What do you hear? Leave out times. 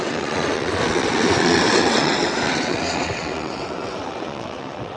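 Twin-engine jet airliner passing low on its landing approach.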